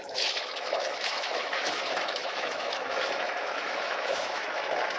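Tomato-and-onion masala sizzling in a steel pot on the stove, a steady hiss with fine crackles, after a brief knock at the very start.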